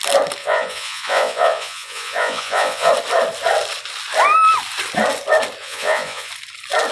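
Dogs barking in another room, a rapid run of repeated barks about three a second with a few brief pauses, and one longer, higher cry about four and a half seconds in.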